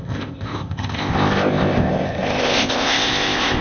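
C6 Chevrolet Corvette's V8 being revved, the exhaust jumping sharply louder about a second in and staying loud.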